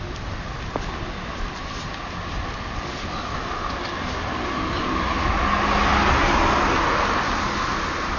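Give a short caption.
Street traffic.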